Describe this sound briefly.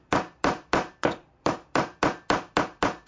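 Small hammer striking an awl punch through quilted vinyl into a wooden block: three blows, a pause.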